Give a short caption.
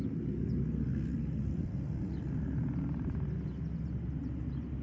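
C-17 Globemaster's four turbofan engines at takeoff power as the jet lifts off and climbs, a steady deep rumble.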